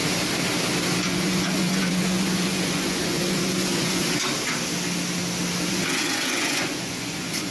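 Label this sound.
drill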